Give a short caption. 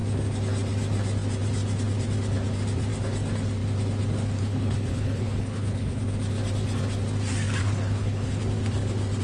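Wax crayon scratching faintly on paper as a coloring page is coloured in, with a few light knocks, over a steady low hum.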